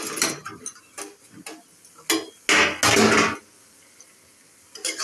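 Steel spatula knocking and scraping against a steel kadai in a run of short, uneven clinks, with the loudest clatter about two and a half seconds in and a few more knocks near the end.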